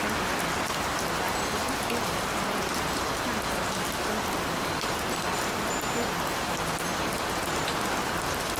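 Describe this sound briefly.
Steady rain falling, with the patter of many individual drops.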